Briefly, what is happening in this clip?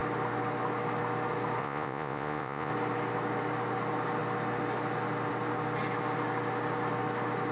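Microwave oven running while heating a banana: a steady hum and whir.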